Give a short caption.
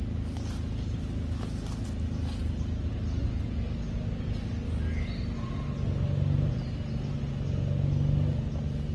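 A steady low mechanical hum, like an engine running at a distance.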